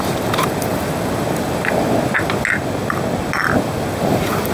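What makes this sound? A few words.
metal clinks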